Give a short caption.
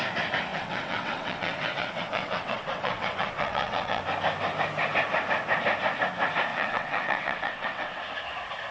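Two narrow-gauge steam locomotives, a K-37 and a K-36 Mikado double-heading, working hard upgrade.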